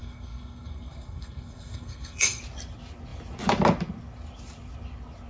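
One sharp click a little before halfway, over faint room tone, from hands working with the stems and tools at the table. A single spoken word follows.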